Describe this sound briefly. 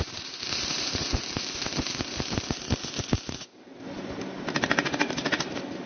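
Metalworking noise.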